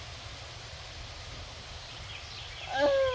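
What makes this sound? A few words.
mist sprayer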